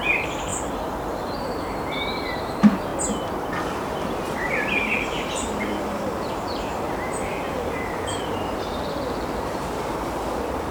Birdsong on the Allotment - A1 and North Hill traffic in the background. Recorded using an Audio Technica AT8022 into a Zoom H4